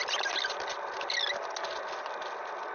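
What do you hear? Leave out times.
Plastic and paper packaging rustling and crinkling as a boxed ring light and its parts are unwrapped by hand, with many irregular small clicks and crackles.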